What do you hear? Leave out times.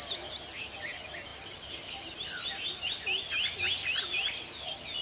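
Lake ambience: crickets keep up a steady high-pitched drone while frogs call over and over in a lower voice and birds chirp throughout.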